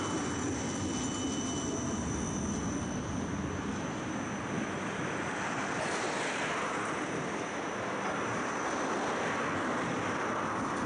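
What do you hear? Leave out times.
Tram running on street track: steady rolling noise of wheels on the rails, with a high electric whine from the traction equipment that glides in pitch as the tram pulls away and changes speed.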